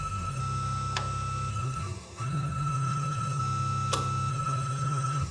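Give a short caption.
Tormach PCNC 1100 CNC mill spindle running a G84 tapping cycle with a thread-forming tap in stainless steel. The spindle motor hums with a steady high whine, cutting off and restarting with a click several times as it drives the tap in and out of a hole.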